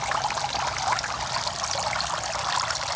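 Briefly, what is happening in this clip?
Small clay-pot fountains spraying thin jets of water that splash steadily into a shallow fish pond: a continuous trickling and splashing.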